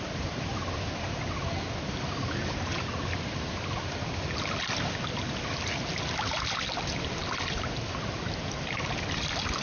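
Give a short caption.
Pond water splashing and sloshing as a cast net is hauled up out of the water and a man wades out onto the bank, with a few short animal calls.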